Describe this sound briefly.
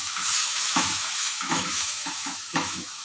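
Slotted spatula stirring and turning shrimp and vegetables in a nonstick frying pan, with irregular scrapes and knocks against the pan over a steady sizzle of frying.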